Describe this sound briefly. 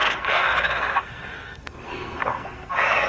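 Small battery-powered four-wheel-drive RC ATV's electric motor and gears whining, rising and falling with the throttle as it drives.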